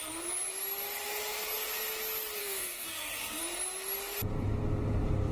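Electric die grinder with a sanding drum grinding grooves into a wooden knife handle, its high whine sagging and recovering as the bit bites into the wood. About four and a half seconds in it cuts off suddenly, leaving a low steady hum.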